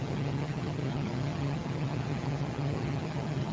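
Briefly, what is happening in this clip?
Steady low electrical hum with an even hiss, unchanging throughout: room background noise rather than any distinct event.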